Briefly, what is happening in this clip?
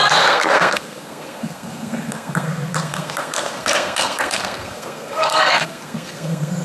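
Table tennis rallies: a celluloid-type ball clicking irregularly off the rubber paddles and the table top, with short gaps between strokes. A voice sounds briefly a couple of times between the clicks.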